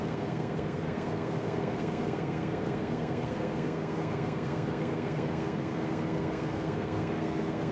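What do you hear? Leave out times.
Cessna 177B Cardinal's four-cylinder Lycoming engine and propeller running steadily in flight, heard from inside the cabin.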